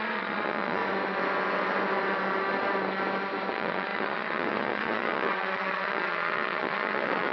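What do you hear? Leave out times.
Multirotor drone's electric motors and propellers humming steadily as heard from its onboard camera, carrying a heavy payload, the pitch drifting up and down as the motor speeds change.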